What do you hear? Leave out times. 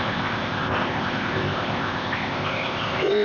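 Steady background noise of road traffic.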